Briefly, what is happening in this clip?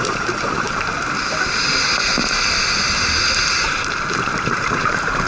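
Underwater sound on a coral reef heard through a GoPro's waterproof housing: a steady fizzing crackle.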